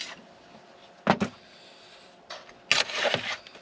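Food-prep handling noises at a metal camp table: a sharp double knock about a second in, then a louder rustling, scraping clatter lasting about half a second, as a knife and a plastic tray of chicken wings are handled.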